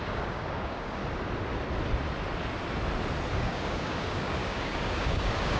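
Ocean surf washing on a beach as a steady rush of water, with wind noise on the microphone. There is a brief low thump near the end.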